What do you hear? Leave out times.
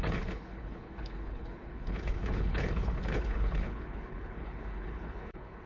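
Car driving, heard from inside the cabin: a steady engine and road rumble.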